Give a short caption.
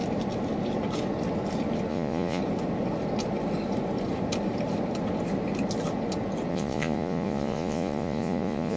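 Steady low hum of a car cabin, with faint scattered clicks of close-up chewing as pizza is eaten.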